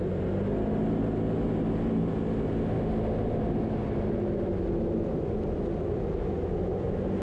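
A vehicle's engine running steadily while driving on a gravel road, its low hum rising and falling slightly in pitch over constant road noise.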